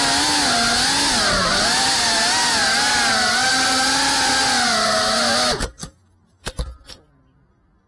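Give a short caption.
Motors and propellers of a GEPRC Cinelog 35 ducted cinewhoop FPV drone whining, the pitch rising and falling with throttle.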